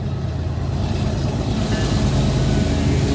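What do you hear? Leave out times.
Union Pacific freight train passing close by.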